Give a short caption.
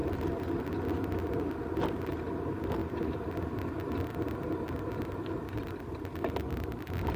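Bicycle riding on a paved trail, heard from the handlebars: steady tyre rolling and wind noise, with scattered clicks and knocks from bumps in the path.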